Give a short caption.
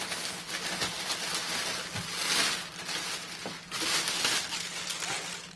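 Clear plastic bag crinkling and rustling unevenly as it is handled and pulled off a vacuum cleaner's main unit.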